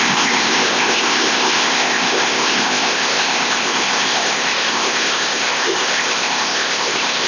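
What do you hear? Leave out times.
Shallow creek water running over stones in a riffle, a steady, even rush of flowing water.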